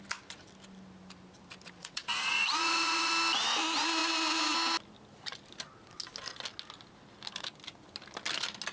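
Power drill running in two short back-to-back runs, each a whine that rises in pitch and then holds steady, as it backs screws out of a circuit board. Before and after it come small clicks and clinks of hand tools and parts being handled.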